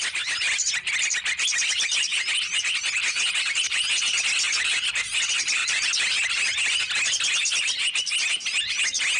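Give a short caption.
Dense, loud chorus of many yellow-vented bulbuls chattering and calling at once, a continuous jumble of quick chirps and trills. It is a bird-lure recording meant to draw wild birds down.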